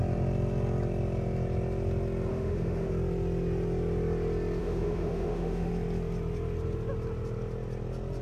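An engine running at a steady speed. Its pitch eases down slightly at the start, then holds.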